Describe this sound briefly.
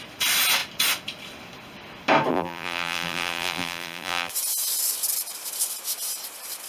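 Aerosol brake cleaner sprayed in short hissing bursts into a motorcycle's front brake drum to clear contamination, among sharp knocks and clatter of metal parts being handled.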